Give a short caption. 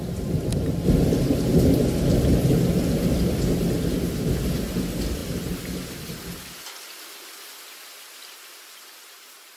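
Thunderstorm recording laid on the soundtrack.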